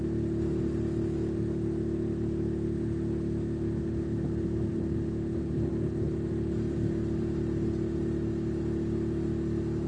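Motorboat engine running steadily at constant speed, a loud even drone with a strong steady hum, cutting out for a split second near the end.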